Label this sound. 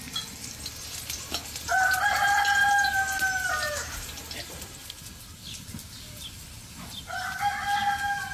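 rooster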